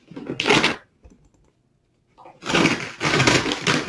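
Brown kraft-paper package wrapping being torn and crumpled by hand, crackling with quick clicks: a short burst about half a second in, a pause, then a longer stretch of tearing and crinkling from about two and a half seconds.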